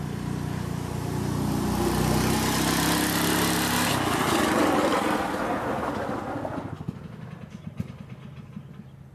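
Go-kart's Tecumseh OHH50 single-cylinder engine running as the kart drives past, its repaired clutch engaged and driving it. The sound grows louder to a peak around three to five seconds in, then fades away as the kart moves off.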